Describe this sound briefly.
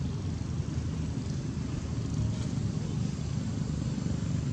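Steady low-pitched outdoor background rumble, with a faint steady high whine over it.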